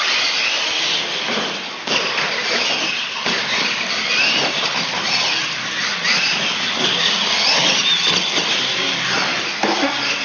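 Two radio-controlled monster trucks launching and racing: their electric motors and gears whine, the pitch rising and falling with the throttle, over tyre noise on concrete. A few knocks come as the trucks hit the ramps.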